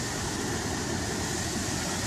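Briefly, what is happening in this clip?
Waterfall pouring in full white-water flow: a steady, loud rush of falling water.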